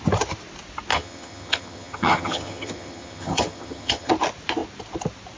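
Irregular light clicks and taps of a small hand tool against the carburettor and fuel pipe of a Stihl BG86 leaf blower as the pipe is worked loose, with a couple of sharper clicks among them.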